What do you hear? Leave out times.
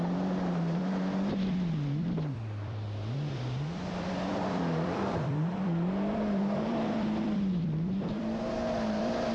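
Yamaha GP1800R SVHO jet ski's supercharged four-cylinder engine running hard under way.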